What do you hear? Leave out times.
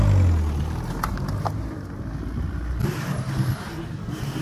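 Stock-car engines revving on a dirt track, the pitch rising and falling again and again.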